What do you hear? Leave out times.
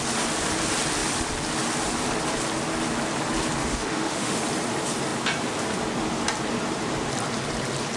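Chicken deep-frying in a cauldron of hot oil: a steady, dense crackling hiss that swells and eases several times, with a low steady hum underneath.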